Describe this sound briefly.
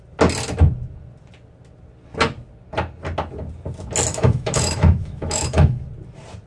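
Ratchet wrench clicking in short, irregular bursts of swings as it turns the nuts on a rear strut's top mount.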